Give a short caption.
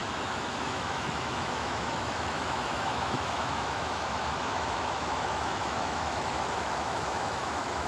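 Steady rush and rumble of an Abu Qir suburban train running along the track, heard from aboard a train with another train close alongside.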